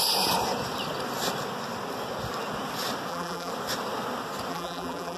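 Honeybees buzzing as they fly around the hives, a steady hum, with a brief rustle of handling at the start.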